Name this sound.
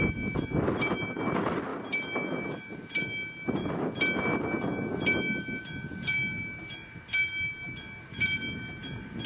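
crossing bell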